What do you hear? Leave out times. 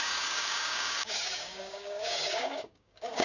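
Cordless drill and cordless impact driver drilling and driving screws into plywood panels.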